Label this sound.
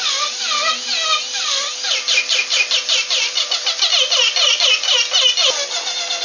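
angle grinder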